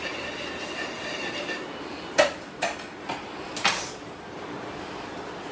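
Four sharp clicks and clatters of metal cake-decorating tools, a palette knife set down and another tool picked up. The first, about two seconds in, is the loudest.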